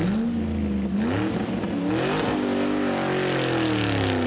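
Engine revving: it starts suddenly, its pitch swings up and down several times, then falls and settles into a steady run near the end.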